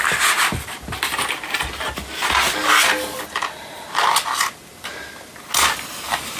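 A box of matches handled and slid open, with rustles and small clicks, then a match struck once on the box near the end, a short sharp scrape as it flares alight.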